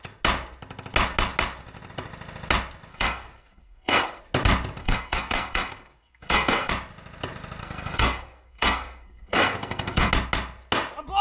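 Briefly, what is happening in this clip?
Live gunfire: repeated short bursts and single shots from a military weapon fired out of the window of a wooden shack.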